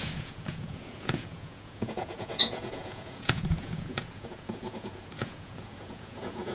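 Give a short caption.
A 2B mechanical graphite pencil scratching on paper in fast back-and-forth hatching strokes. The scratching comes in bursts with pauses, and a few sharp ticks are scattered through it.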